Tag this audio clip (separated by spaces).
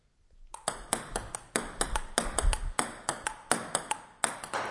ball tabletennis tabletennis-game